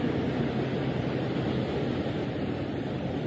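Small surf breaking and washing up over the sand in a steady rush.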